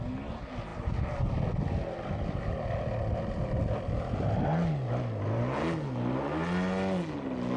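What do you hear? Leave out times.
The twin-cylinder DLE-111 gasoline engine of an Aeroworks Extra 300 radio-control aerobatic plane, with Zimmerman canister mufflers and a 27x10 Mejzlik propeller. Its note swings up and down again and again.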